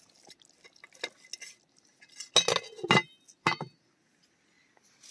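Metal ladle and pot lid clanking against a large metal cooking pot: a few light taps, then a cluster of louder clanks with brief ringing about two and a half to four seconds in.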